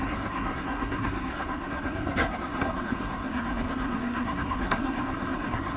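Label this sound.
stand mixer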